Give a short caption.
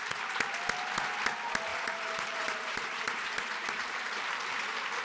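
Audience applauding steadily.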